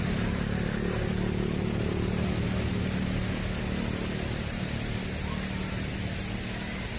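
A motor vehicle's engine on the nearby road, loudest about one and a half seconds in and then slowly fading away.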